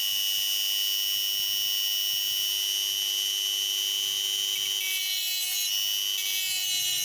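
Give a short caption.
Ryobi EHT150 rotary tool with a cut-off disc running at high speed with a steady whine.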